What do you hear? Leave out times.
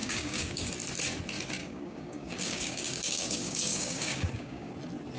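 Brown paper and plastic wrapping rustling and crinkling as it is pulled off an acrylic wall clock, in short crackling bursts.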